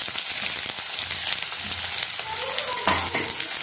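Chopped red onions sizzling in hot mustard oil with fried garlic in a kadai: a steady hiss with fine crackles. There is a single knock about three seconds in.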